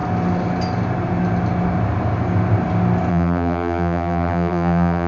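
Interior hum of an MTR M-Train electric passenger car: a steady noise with a constant low tone and a fainter, higher tone held at one pitch.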